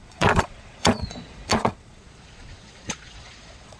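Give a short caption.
Heavy cleaver chopping through a rack of lamb ribs onto a wooden cutting board.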